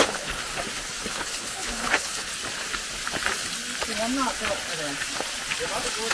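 Footsteps walking down a jungle trail, a few sharp steps standing out over a steady faint hiss, with faint distant voices in the middle.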